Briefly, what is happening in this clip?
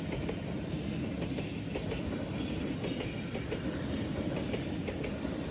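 Freight train rolling past close by: a steady rumble and clatter of wagon wheels over the rails.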